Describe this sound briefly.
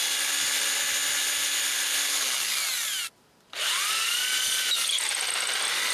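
Corded electric drill running as its bit grinds into the metal disc of a hard drive.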